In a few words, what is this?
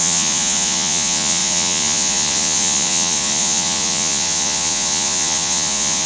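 crane engine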